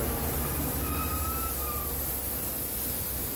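Compressed-air gravity-feed spray gun hissing steadily as it sprays lacquer finish, over a low steady hum.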